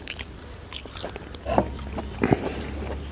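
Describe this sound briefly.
A kitchen knife and a curved blade rubbed rapidly against each other to hone the edge.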